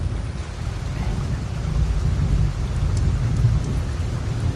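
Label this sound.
thunder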